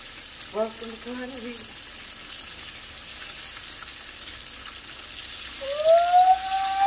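Battered turkey pieces deep-frying in hot oil in a cast-iron skillet: a steady hiss of bubbling oil. About five and a half seconds in, a held, slightly rising tone comes in over it and becomes the loudest sound.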